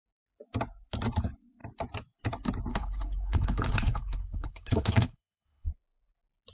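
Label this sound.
keyboard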